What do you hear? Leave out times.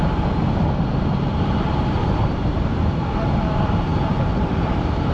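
Helicopter in flight: steady, loud rotor and engine noise, heavy in the bass, with a constant high whine over it.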